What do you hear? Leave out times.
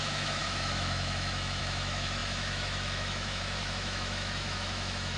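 Heavy equipment engine running steadily, its speed shifting up and down a few times.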